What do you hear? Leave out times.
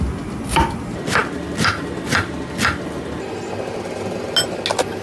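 Kitchen knife cutting through a head of cabbage on a wooden cutting board.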